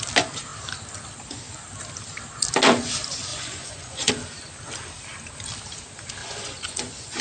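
Two people eating rice and fish curry with their fingers from stainless steel plates: quiet mixing and chewing with a few sharp clicks of hands or food against the metal, the loudest about two and a half seconds in.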